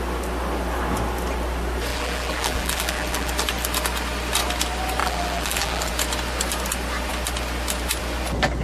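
Hand wrench turning a 2-inch hex-head screw into a wooden roof beam to fix a steel bracket, with no pilot hole drilled: a run of irregular sharp clicks, single and in small clusters, as the wrench works the screw head in stiff, hard turns.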